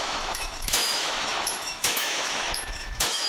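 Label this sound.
pistol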